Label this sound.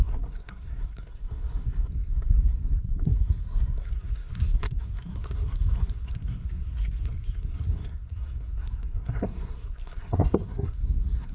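wind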